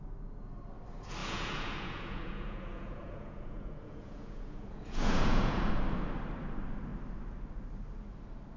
Poznan, Krolowej Jadwigi street, Maraton building - staircase
big, concrete staircase in the Maraton office building. workers going up the stairs. big, fireproof doors slamming on various floors causing immense reverberations. (roland r-07)
województwo wielkopolskie, Polska, 17 December 2019